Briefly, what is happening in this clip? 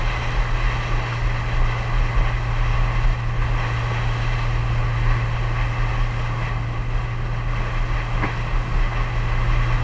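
Boat engine running at a steady cruising pace with an even hum, over water rushing past the hull and wind buffeting the microphone.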